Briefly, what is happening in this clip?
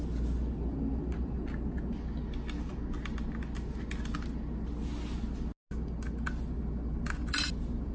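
Scattered light clicks and taps of a 3D-printed plastic control-panel cover, its metal bracket and small screws being handled and lined up by hand.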